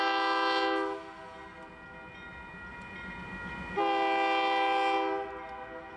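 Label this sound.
train horn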